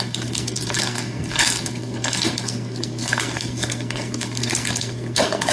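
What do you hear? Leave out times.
The wrapper of a retail baseball card pack crinkling and crackling in irregular ticks as it is torn open by hand and the card stack is slid out, over a low steady hum.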